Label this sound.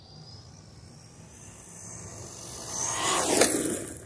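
RC car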